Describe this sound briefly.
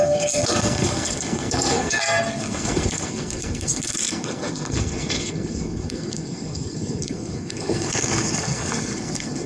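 A flock of feral pigeons and house crows feeding together.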